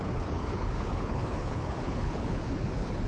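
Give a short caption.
Steady rush of flowing stream water.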